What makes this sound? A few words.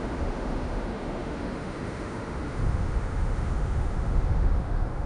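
wind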